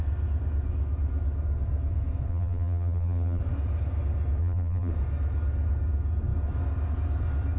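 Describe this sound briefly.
EMD SD40 diesel-electric locomotive idling. Its engine gives a loud, steady low hum with a few even tones above it, unchanged throughout.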